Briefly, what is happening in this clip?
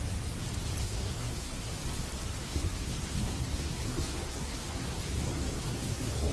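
Steady rain falling on water, with two long rolls of low thunder.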